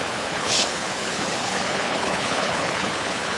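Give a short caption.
Freight train wagons rolling through a yard, their wheels clattering over the rail joints in a steady rumble.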